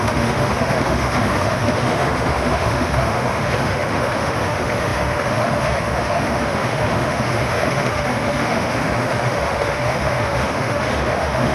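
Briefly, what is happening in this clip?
Kadıoğlu 180ED walnut hulling machine running, a load of green walnuts churning and knocking in its spinning brush-lined drum under water spray.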